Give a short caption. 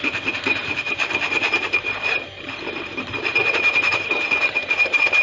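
Flour being sifted through a stainless-steel mesh sieve shaken over a bowl.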